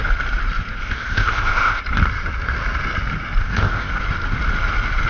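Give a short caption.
Skis running over groomed, packed snow on a downhill run, a steady scraping hiss, with wind rumbling on the microphone and occasional short clicks.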